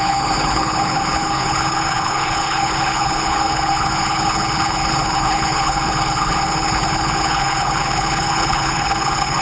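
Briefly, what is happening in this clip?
Align T-Rex 550E electric RC helicopter heard from its onboard camera: a steady whine from the motor and drivetrain over a rotor rumble.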